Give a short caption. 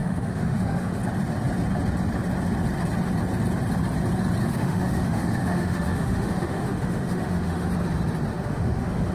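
Kubota DC-93 rice combine harvester running as it cuts rice: a steady, loud diesel engine drone mixed with the noise of the header and threshing machinery.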